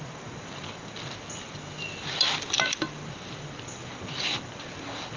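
A few sharp light clicks of a metal fork and a knife being picked up and set down by a plate, bunched about two seconds in, over quiet outdoor background.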